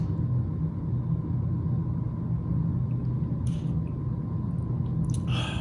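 A man tasting high-proof bourbon: a faint short sip a little past halfway, then a breath out near the end as the spirit goes down, over a steady low room hum.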